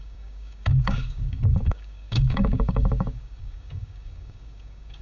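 Luggage being loaded into a car boot: several heavy thumps and knocks about a second in, then a quick even run of clicks and knocks lasting about a second.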